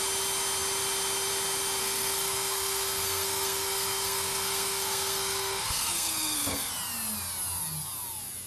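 CNC router spindle with a dovetail bit running at a steady high whine, then switched off about six seconds in and spinning down, its pitch falling as the noise fades. A short click comes just before the end.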